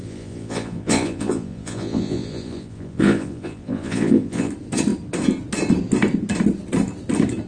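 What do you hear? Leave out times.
Ratchet wrench clicking in quick runs while bolts on a lawnmower engine's starter motor are loosened, with a few louder metal clacks.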